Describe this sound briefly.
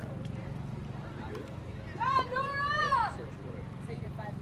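High-pitched voices shouting.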